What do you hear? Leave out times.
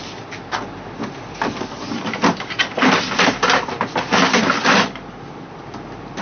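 HP Officejet Pro 8100 inkjet printer's mechanism working.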